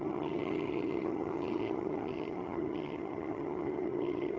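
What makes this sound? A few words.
RC car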